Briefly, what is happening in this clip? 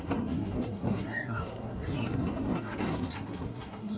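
Streetcar running along street tracks, heard from inside the driver's cab: a steady rumble with repeated wheel clicks over the rails.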